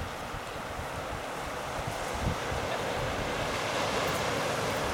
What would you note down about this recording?
The wind, the sea, people coming down to the beach looking at the huge castle on the rock. Very quiet and meditative place. Rec with Tascam DR-05 on the cliff in front of the sea.